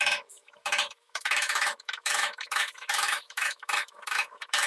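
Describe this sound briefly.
Hammer striking a steel chisel against a masonry wall, chipping a channel to recess a water pipe.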